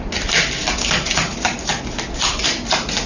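A small oracle card deck being shuffled by hand: a quick, irregular run of crisp card clicks and flicks.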